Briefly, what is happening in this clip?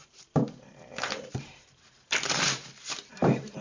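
A deck of tarot cards shuffled by hand.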